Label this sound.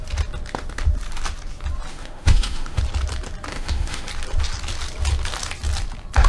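card pack wrapper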